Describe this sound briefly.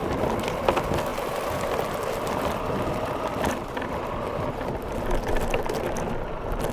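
Radio-controlled car driving over grass, dirt and dry leaves: continuous crunching and rattling from its tyres and chassis, with a steady motor whine.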